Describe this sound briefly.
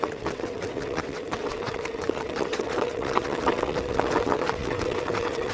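Running footsteps of a group of runners on a dirt road: many quick, irregular footfalls over a steady hum.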